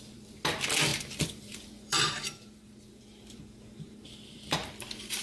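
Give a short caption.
Cookware and utensils knocking and clinking at the stove in scattered single hits.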